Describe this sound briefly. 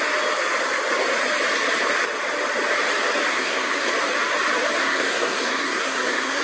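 Cat 320CL excavator's diesel engine and hydraulics running steadily under load while digging, an even, unbroken noise with a faint hum in it.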